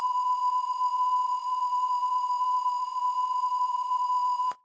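A TV-style 1 kHz reference test tone of the bars-and-tone and countdown-leader kind: a single steady, pure beep that cuts off suddenly near the end.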